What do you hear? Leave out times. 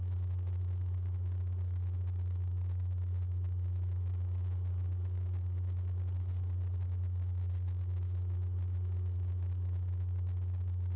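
Cabin drone of a DHC-8 Q400's propeller and turboprop engine heard from a window seat right beside the engine during the climb-out after takeoff: a loud, very steady low hum with a fainter higher tone above it.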